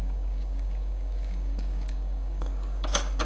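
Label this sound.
sharpening jig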